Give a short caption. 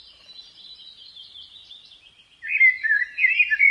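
Common blackbird singing.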